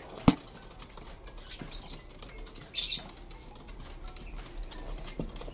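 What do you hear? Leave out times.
Small plastic toy pieces being handled and pressed together.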